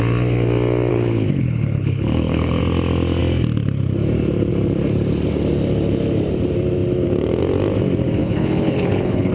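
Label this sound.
ATV engine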